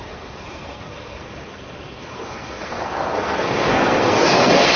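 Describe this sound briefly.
Small waves lapping on a sandy shore of calm water.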